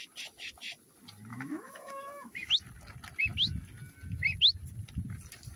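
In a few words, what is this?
cattle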